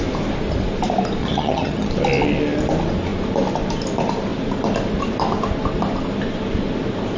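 White wine poured from a bottle into a stemmed wine glass, splashing and dripping in small scattered splashes as the glass fills.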